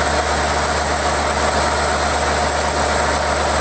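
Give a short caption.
Steady, even drone of an LIRR M7 electric multiple-unit train's running equipment, with a thin high whine held on top.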